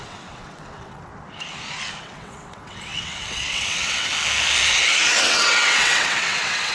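MJX Hyper Go four-wheel-drive electric RC truck making a high-speed pass: the whine of its motor and drivetrain and the rush of its tyres swell up, are loudest about five and a half seconds in, then fade as it runs off.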